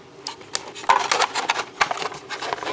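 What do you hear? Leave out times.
Irregular clicks and knocks from handling a perforated metal base plate and fitting it onto an Apple TV case.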